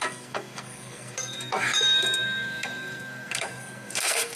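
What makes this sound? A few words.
ratchet wrench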